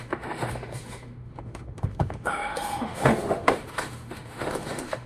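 Cardboard box being pulled and torn open by hand, with irregular scraping, tearing and clicking of the cardboard and packaging. The handling is busiest about halfway through.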